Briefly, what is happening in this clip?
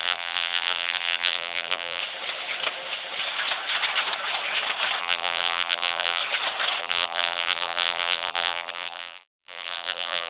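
Printing press running: a dense, steady clatter recorded through a phone's microphone.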